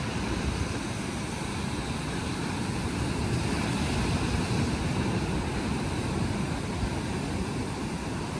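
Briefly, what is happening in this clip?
Heavy surf breaking on a sandy beach, mixed with strong wind buffeting the microphone.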